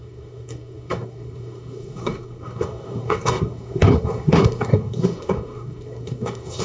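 Hands fitting small screws into a metal piano hinge on a wooden boat seat: scattered light clicks and taps, with two louder knocks about half a second apart around four seconds in.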